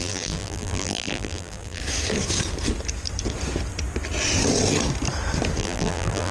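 A box cutter slitting the packing tape on a cardboard shipping box: tape tearing and blade and cardboard scraping in a few stretches, with several sharp clicks and taps.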